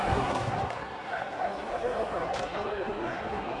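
Hockey arena crowd noise, louder for the first second and then a lower murmur, with a sharp knock about two and a half seconds in.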